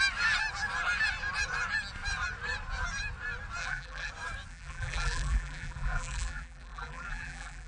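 A flock of geese honking, many calls overlapping at once, thinning out about halfway through. A low rumble rises underneath in the middle.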